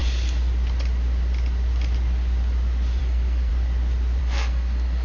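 A few faint, scattered clicks from computer mouse and keyboard use, over a low steady electrical hum.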